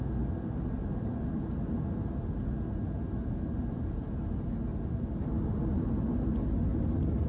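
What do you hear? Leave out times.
Cabin noise inside a Boeing 737-500 airliner.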